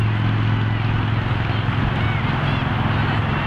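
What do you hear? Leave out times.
A steady low mechanical drone over a loud rushing noise.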